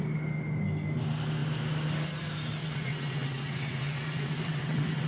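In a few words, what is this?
bandsaw wheel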